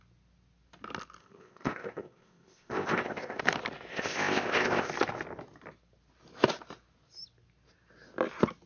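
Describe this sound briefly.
Packaging being handled and opened: crinkling and rustling of plastic wrap and cardboard in two longer stretches, with scattered clicks and taps as boxes and their contents are picked up and set down.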